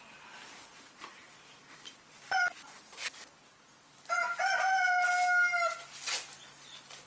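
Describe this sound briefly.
A rooster crowing.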